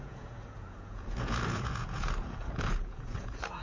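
Car on the move heard through a dashcam: a steady low road-and-engine rumble, with three sharp knocks in the second half, the second and third about 0.6 and 0.8 s apart.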